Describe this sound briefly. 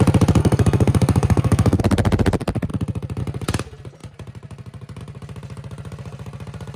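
Mini bike's Caterpillar-badged single-cylinder four-stroke engine, built up with a 272 cam and ported head, running through an open straight exhaust pipe just after a pull start on choke.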